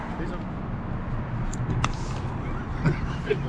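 Outdoor street ambience: a steady low engine hum of nearby traffic, with faint low voices and a single light click about two seconds in.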